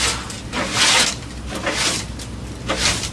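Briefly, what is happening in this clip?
Broom sweeping the floor of a stripped-out van in a run of short scratchy strokes.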